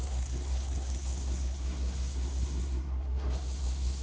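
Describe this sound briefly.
Mack MR rear-loader garbage truck's diesel engine running at raised, steady revs to drive the packer hydraulics: a loud, low, pulsing drone with a hiss over it while a dumpster is lifted into the hopper.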